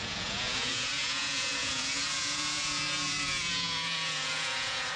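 Drag-racing snowmobiles accelerating hard down the snow strip, engines at high revs. The engine pitch climbs about a second in, then holds high and shifts as the sleds pass.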